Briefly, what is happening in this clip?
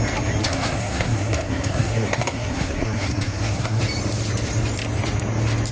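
Fluidization IQF tunnel freezer running, its air blowers and mesh conveyor belt making a steady machine drone with a strong low hum. A few light clicks sound over it.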